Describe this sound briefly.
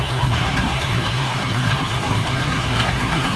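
Home-built magnet engine running, its small 12 V electric motor driving a rocking magnet arm and crankshaft: a steady hum with a fast, even mechanical rattle.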